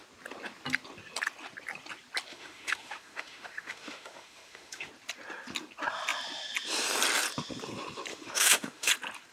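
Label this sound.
noodle slurping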